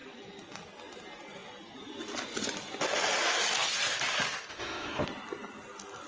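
Plastic piping bag crinkling as it is squeezed to pipe ladyfinger batter, for about two seconds from about three seconds in. A single sharp tap follows near the end.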